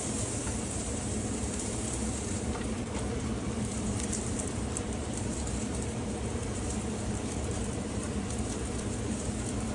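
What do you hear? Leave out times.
Steak sizzling on a charcoal grill grate, the hiss swelling and fading at times, with scattered crackles over a steady low rumble.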